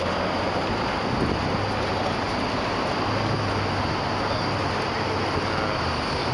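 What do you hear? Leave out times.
Steady busy-street traffic noise from cars and taxis.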